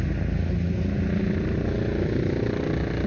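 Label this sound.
engine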